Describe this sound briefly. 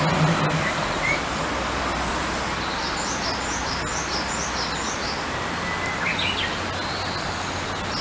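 A small bird singing outdoors.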